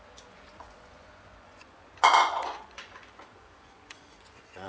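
Two loud clatters of a stainless steel mixing bowl being handled, about two seconds in and again near the end, the second ringing briefly.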